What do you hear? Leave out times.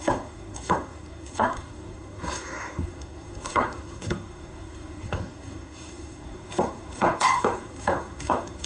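Chef's knife slicing mushrooms on a wooden cutting board.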